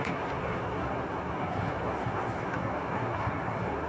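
Steady low background rumble with a single sharp click about a quarter second in.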